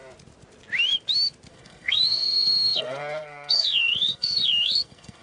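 A shepherd's whistled commands to a working border collie: a short rising two-part whistle, then a long held high whistle, then two whistles that dip down and rise again. A sheep bleats once about halfway through, between the whistles.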